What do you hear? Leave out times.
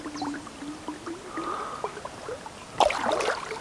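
Kayak paddle strokes: the blades dipping and splashing in calm water, in three bouts of strokes with quieter stretches between.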